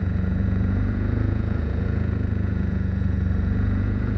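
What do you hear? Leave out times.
KTM 1290 Super Duke R's V-twin engine heard from on board while riding.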